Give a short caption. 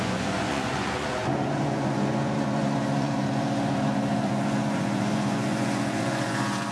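Airboat's engine and caged propeller running at speed across water, the pitch shifting up and down with the throttle.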